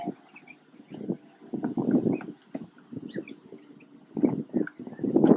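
Honeybees from an opened hive buzzing in short, irregular passes close to the microphone, coming and going every second or so.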